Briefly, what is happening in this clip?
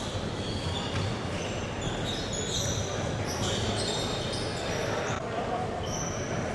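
Basketball gym ambience: indistinct chatter of players and spectators, with scattered short, high-pitched sneaker squeaks on the hardwood floor.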